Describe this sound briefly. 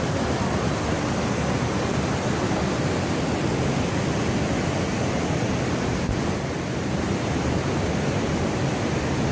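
Waterfall pouring over rock into a deep plunge pool, a steady loud rush of water.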